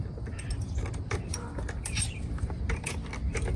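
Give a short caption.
Irregular light metallic clicks and taps of a socket wrench on lug nuts as the nuts are run onto a trailer wheel's studs and seated before tightening.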